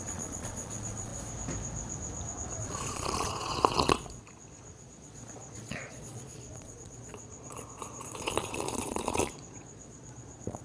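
A cricket trilling steadily, a fast pulsing high chirr that cuts off about halfway through, with a few short bursts of hissing noise about four seconds and eight and a half seconds in.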